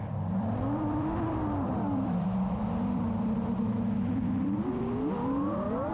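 Electric motor and propeller of an FPV aircraft whining. The pitch stays low and wavers while the throttle is eased off in a dive, then rises steeply near the end as power comes back on. Wind rushes over the onboard microphone underneath.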